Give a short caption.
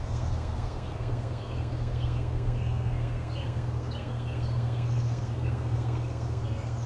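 River water flowing with a steady rush, with songbirds chirping and whistling short calls throughout.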